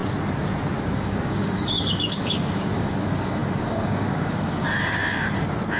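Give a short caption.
A crow cawing in groups of two or three calls, while a small songbird repeatedly sings a short run of high notes that falls in pitch. A steady low hum lies underneath.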